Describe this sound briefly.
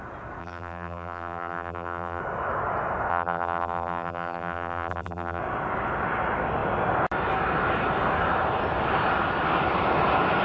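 Airbus A319-132 airliner on final approach with landing gear down.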